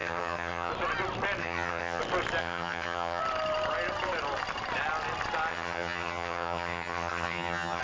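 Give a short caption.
Overlapping voices of spectators chatting near a camcorder's built-in microphone, no single voice clear.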